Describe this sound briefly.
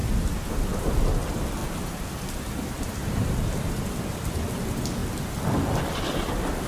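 Steady rain with rolling thunder.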